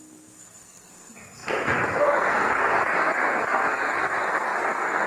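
The last held notes of acoustic guitar and cello fade away. About one and a half seconds in, an audience breaks into sustained applause.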